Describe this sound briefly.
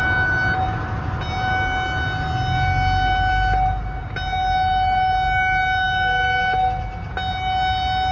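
Federal Signal Modulator 6024 outdoor warning siren sounding its alert signal.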